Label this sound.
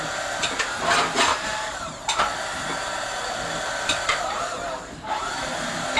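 electric knife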